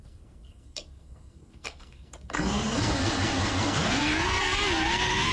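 GEPRC Cinelog 35 FPV cinewhoop drone: low rumble with a few faint ticks, then about two seconds in its motors and ducted propellers spin up suddenly into a loud whine of several pitches. The pitches waver and climb as it lifts off.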